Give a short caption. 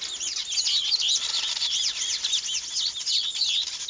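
Weaver birds chattering: many fast, overlapping high chirps and buzzy trills from several birds.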